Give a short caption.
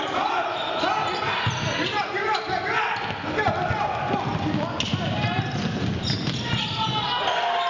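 Basketball game sounds on a hardwood gym floor: a ball bouncing over and over amid players' and spectators' shouting voices, all echoing in a large hall.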